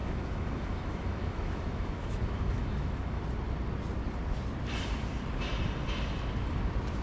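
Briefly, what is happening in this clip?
City street traffic: a steady low rumble of engines and passing vehicles.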